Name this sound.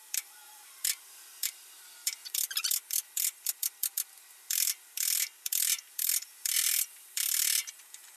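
chisel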